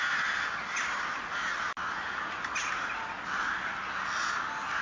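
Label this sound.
crow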